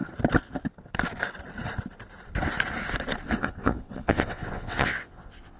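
Camera handling noise: irregular knocks, clicks and scraping against the microphone, with short rustles about a second in, near the middle and near the end. No drone motors are running.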